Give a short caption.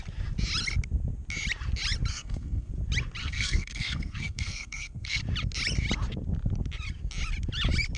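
Spinning reel being cranked, its gears and bail whirring and clicking in quick runs with brief pauses, over a low rumble of wind on the microphone.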